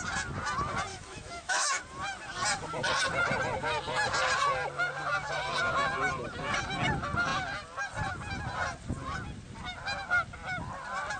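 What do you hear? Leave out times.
A large flock of geese honking, many calls overlapping in a steady din.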